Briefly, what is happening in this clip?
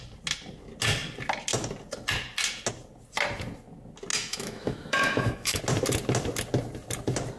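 Hand socket ratchet clicking in short bursts as the bolts holding the thermostat housing are worked loose, with small metal taps and knocks between.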